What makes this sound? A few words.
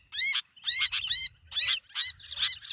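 bulbul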